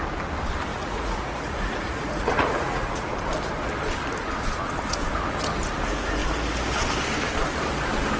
Wintertime in Helsinki, by the end of the nighty day. Some public spaces are transformed into ice hockey stadium. Walking along the street, one can hear the sound of pucks shocking on the wood borders, the comments on the sport radio & the screams of the players reverberated on the buildings around. Snowy environment can also be heard in the footsteps & specific sound of cars & trams rolling by.